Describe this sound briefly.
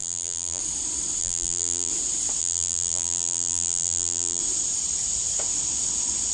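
Steady high-pitched chorus of insects.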